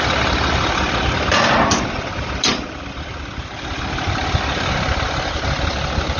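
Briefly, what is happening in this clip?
Isuzu FRR truck's diesel engine idling steadily.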